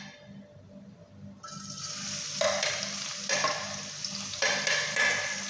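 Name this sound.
frying food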